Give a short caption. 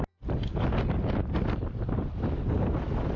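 Strong wind buffeting the microphone in gusts, over choppy pond water slapping and splashing against a paddled inflatable packraft.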